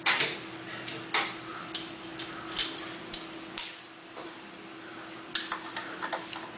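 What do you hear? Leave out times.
Sharp metallic clicks and clinks of a wrench and nut being worked onto a mounting bolt.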